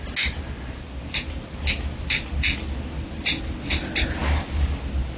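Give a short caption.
Grooming scissors snipping through a Yorkshire Terrier's hair.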